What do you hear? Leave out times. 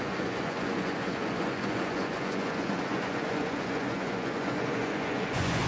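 Heavy rain pouring down in a steady, dense hiss, with a few sharp drop clicks.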